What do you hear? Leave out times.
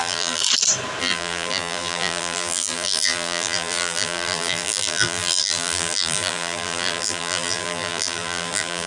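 Close-up mouth sounds of someone chewing crunchy raw vegetables.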